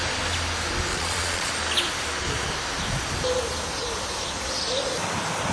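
Outdoor ambience: a steady low hum and hiss, with a few faint short chirps.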